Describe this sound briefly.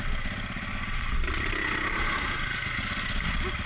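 Dirt bike engine running while riding a rough off-road track, with rattling knocks over bumps.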